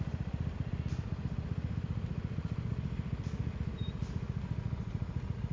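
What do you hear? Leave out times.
Small motorcycle engine running at a steady speed while riding, a continuous even rumble.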